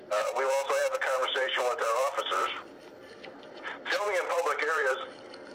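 A man's voice speaking over a phone call, in two stretches with a short pause between, over a low steady line hiss.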